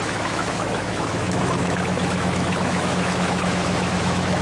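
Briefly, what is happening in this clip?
Pickup truck driving through a deep muddy water hole.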